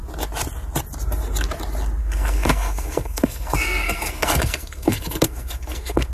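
Scattered clicks and knocks with some scraping from plastic parts of a car's cabin air filter housing being handled behind the dashboard.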